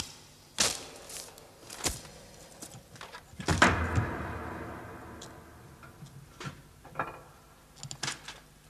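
A string of sharp knocks and thumps as actors move about a stage. The loudest comes about three and a half seconds in and rings out for a couple of seconds, followed by fainter clicks and taps.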